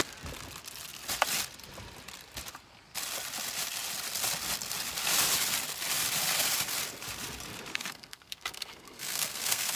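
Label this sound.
plastic bag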